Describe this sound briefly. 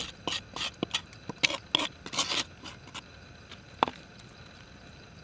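Large knife cutting into a fish on a wooden chopping block.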